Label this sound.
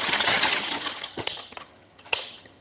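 plastic bag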